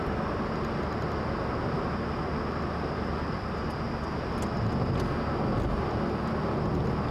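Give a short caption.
A car driving at expressway speed: steady tyre and road noise with engine hum, heard from inside the car.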